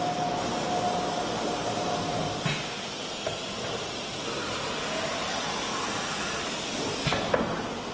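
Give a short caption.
Woodworking CNC router.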